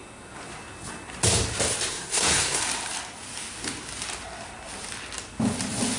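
A sudden thump, then irregular rustling and crackling of newspaper sheets being handled on a floor, in uneven bursts.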